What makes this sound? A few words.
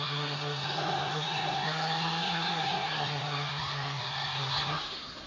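chainsaw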